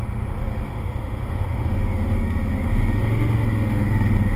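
Can-Am ATV engine idling with a steady low beat, swelling slightly about one and a half seconds in.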